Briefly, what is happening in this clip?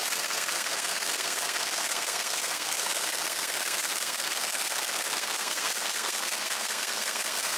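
Fiber laser engraving the steel head of a sledgehammer: a steady, dense, rapid crackle as the beam ablates the metal surface.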